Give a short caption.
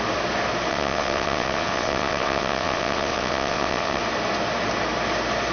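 A steady mechanical hum over an even hiss, holding the same pitch without change, like a machine running nearby.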